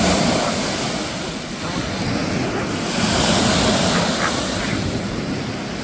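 Small sea waves washing onto the beach, swelling loudest at the start and again about halfway, with wind rumbling on the microphone.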